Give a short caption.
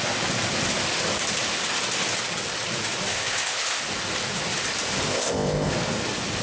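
Heavy rain falling steadily.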